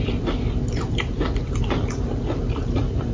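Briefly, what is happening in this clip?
A person eating fried chicken wings and loaded nachos: steady chewing and biting with many sharp crunches and clicks.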